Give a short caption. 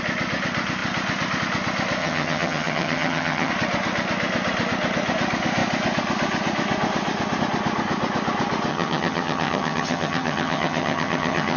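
Small diesel engine running steadily at a constant speed, driving the water pump that jets water down the hole to drill a well.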